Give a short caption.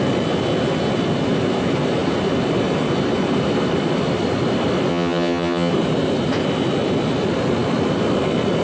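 Portable forced-air torpedo heater running: a steady roar of its burner and fan, with a thin, steady high whine on top.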